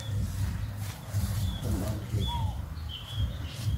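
Scattered short, high chirps and squeaks from small animals, with one lower, arching call about two and a half seconds in, over a steady low rumble.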